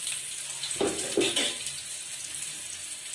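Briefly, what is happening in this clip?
Chopped onions frying in hot ghee in a kadhai, a steady sizzle that slowly dies down as they cook.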